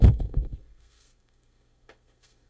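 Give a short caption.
Loud knocking and rustling close to the microphone as a person gets up from the desk, loudest at one heavy bump. A short hiss and a few light clicks follow, and a low steady hum sets in.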